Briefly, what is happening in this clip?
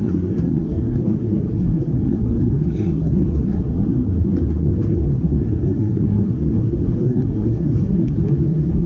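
Steady low rumble of an Airbus A330 airliner heard from inside the cabin.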